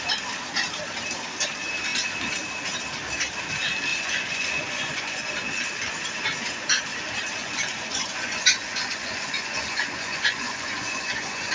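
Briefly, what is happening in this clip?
Mustard oil screw expeller running steadily: a constant high whine under a mechanical drone, with irregular sharp clicks and knocks from the press.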